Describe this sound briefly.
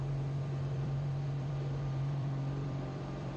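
Light aerobatic aircraft's engine droning steadily, heard from inside the cockpit, with a strong low hum.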